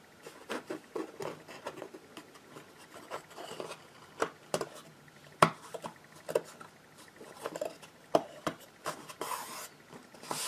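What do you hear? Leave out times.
Thin wooden kit pieces being handled and pressed together on a cutting mat: scattered light taps and clicks.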